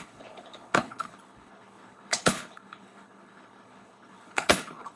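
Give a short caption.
Progressive onion chopper-dicer's plastic lid slammed down again and again, forcing tomato pieces through its blade grid.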